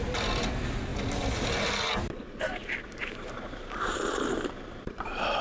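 Low outdoor rumble that cuts off suddenly, then two short slurping sips of coffee from a glass cup, each about half a second long.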